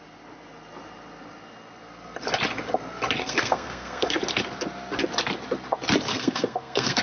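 Small van's engine running at low speed, then a rapid, irregular series of knocks, slaps and scrapes about two seconds in as the van drives over flexible EVA-polymer bollards, bending them flat under its bumper and body.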